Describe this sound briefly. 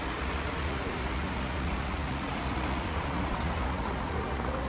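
Steady city street traffic noise, an even wash of passing vehicles with a deep rumble underneath.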